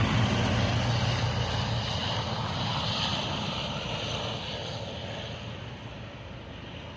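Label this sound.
airplane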